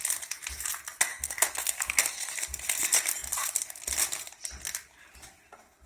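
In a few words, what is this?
foil wrapper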